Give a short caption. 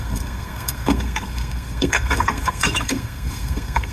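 Scattered light clicks and clinks of small wire leads and metal terminals being handled and pushed onto a floor edger's replacement switch. The clicks come irregularly, in small clusters.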